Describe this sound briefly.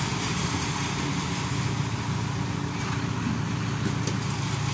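CarMix self-loading concrete mixer's diesel engine running steadily, a constant low hum with an even level.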